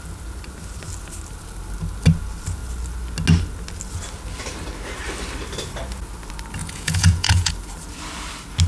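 Scattered sharp clicks and knocks of a watch case and small parts being handled and pressed on a work mat, the loudest about three and a half seconds in and a quick cluster around seven seconds.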